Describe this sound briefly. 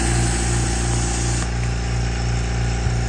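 Makita MAC100Q Quiet Series oil-free air compressor switching on and running steadily, a low motor-and-pump hum with a hiss over it, as it pumps up tank pressure. Pretty quiet.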